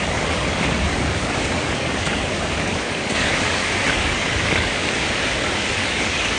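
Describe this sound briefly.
Muddy floodwater flowing fast across a road and yard: a steady rushing of moving water.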